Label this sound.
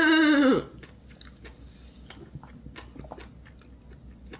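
child drinking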